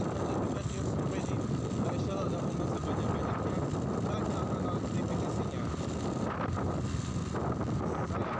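Steady rush of wind and road noise on a moving motorcycle, with the bike's engine running underneath.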